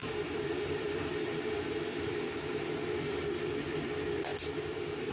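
Steady background hum with two sharp clicks, one just after the start and a louder one about four and a half seconds in.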